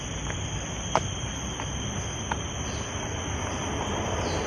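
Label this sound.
footsteps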